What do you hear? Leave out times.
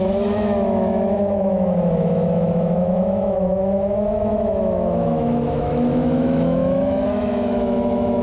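Electric motors and three-blade propellers of a 5-inch FPV quadcopter (EMAX ECO II 2306 1900KV motors on 4S, T-motor T5143S props) whining as it flies, heard from its onboard camera.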